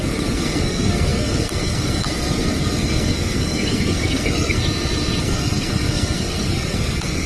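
Steady low rumble of a vehicle driving, with a faint high whine and three sharp clicks, two close together about two seconds in and one near the end.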